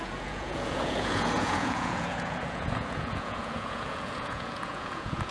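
Outdoor background noise that swells about half a second in and slowly eases off, with a few low thumps near the end.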